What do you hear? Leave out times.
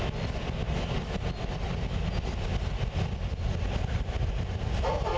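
Inside an R160 New York City subway car running between stations on elevated track: a steady loud rumble and rattle of the wheels on the rails and the car body.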